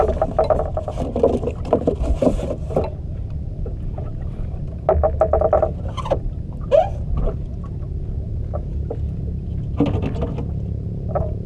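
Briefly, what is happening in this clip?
Handling noises aboard a small banka: groups of irregular knocking and scraping over a steady low rumble.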